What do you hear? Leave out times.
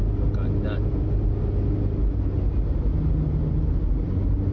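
Car on a highway heard from inside the cabin: a loud, steady rumble of road and engine noise.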